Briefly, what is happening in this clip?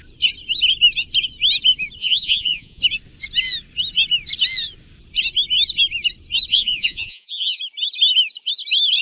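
A flock of lesser whistling ducks calling: many shrill, overlapping whistled notes in a continuous chatter.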